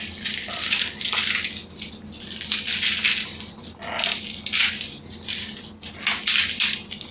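Dry barbecue rub being shaken out of a spice jar onto raw chicken thighs: a run of quick, irregular rattling shakes, about two or three a second, with the granules hissing out of the shaker top.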